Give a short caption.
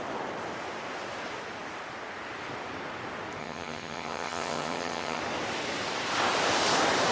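Waves washing onto the beach.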